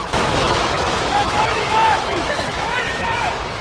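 Loud, steady noise of a school gymnasium shaking in an earthquake, with scattered shouts and cries from the people inside. The noise cuts off suddenly near the end.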